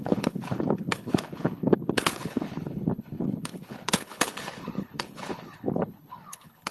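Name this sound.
shotgun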